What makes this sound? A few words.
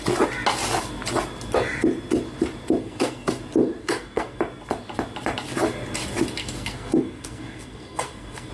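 spoon and bowl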